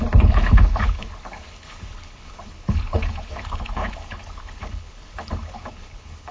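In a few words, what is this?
kayak paddling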